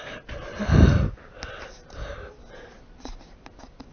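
A person's breathy sigh, one loud exhale about a second in, with softer breaths around it.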